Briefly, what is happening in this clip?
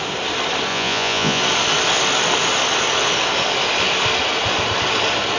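Firework fountain burning.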